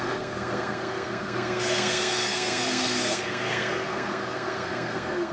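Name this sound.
motor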